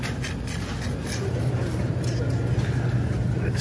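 Steady low hum of supermarket refrigerated display cases and store background noise, with a few faint clicks.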